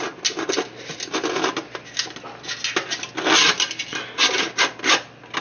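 Perforated metal steamer rack clinking and scraping against the inside of an aluminium tamale steamer pot as it is pressed and shifted into place at the bottom: a run of irregular metallic clicks and rattles, loudest a little past the middle.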